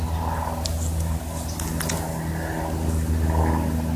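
Cessna light aircraft's piston engine and propeller droning overhead, a steady low hum, with a few short high clicks about two seconds in.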